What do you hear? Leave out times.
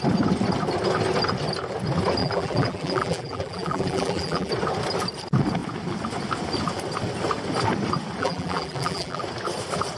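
A horse's hooves clip-clopping steadily on a paved road as it pulls a buggy.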